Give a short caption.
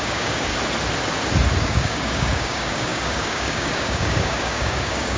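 Heavy rain pouring down in a squall, a steady even hiss.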